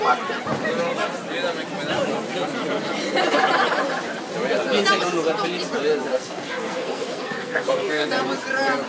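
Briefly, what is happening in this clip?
Crowd chatter: many people talking at once.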